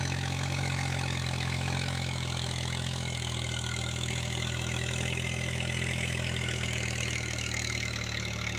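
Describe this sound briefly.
Swaraj 735 FE tractor's three-cylinder diesel engine running steadily under load as it works through a flooded paddy field.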